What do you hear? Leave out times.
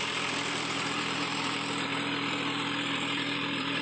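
Swaraj 855 tractor's three-cylinder diesel engine running steadily, driving a generator under test.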